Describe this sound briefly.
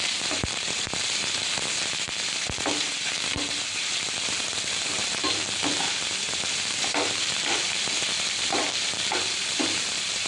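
Chopped onion, ginger and garlic sizzling in hot oil in a nonstick frying pan, with a steady hiss.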